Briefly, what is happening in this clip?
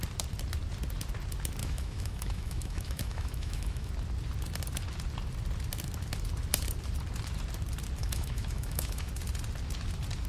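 Crackling fire: scattered pops and crackles over a steady low rumble.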